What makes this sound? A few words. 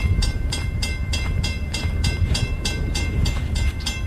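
crossing bell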